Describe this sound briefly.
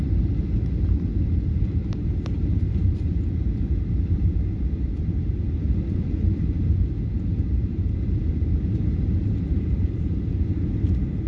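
Boeing 737-800 cabin noise on approach: a steady low rumble of engines and airflow heard from a window seat over the wing, with a faint steady whine above it.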